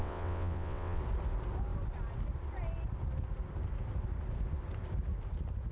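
A horse cantering on a sand arena, its hoofbeats coming as dull, uneven thuds over a steady low rumble, with indistinct voices in the background.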